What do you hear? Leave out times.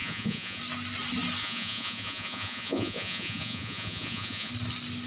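Stuffed brinjals frying in oil in a non-stick pan, a steady sizzle, with a few light clicks as a steel ladle touches the pan while they are turned.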